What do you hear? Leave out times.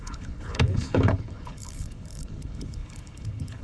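Fishing gear knocking and clattering on a plastic kayak over a low rumble of wind on the microphone.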